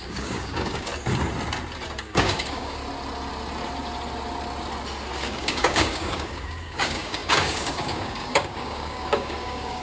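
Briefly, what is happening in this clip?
Natural-gas automated side-loader garbage truck working its route: the engine runs steadily while the hydraulic arm grabs, lifts and dumps carts.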